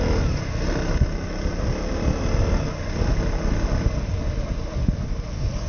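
Wind buffeting the microphone of a moving motorcycle, with the KTM Duke's engine running steadily beneath it at riding speed.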